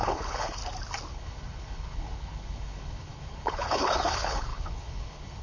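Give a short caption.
Bass splashing at the water's surface on the line beside a small boat: a few short splashes.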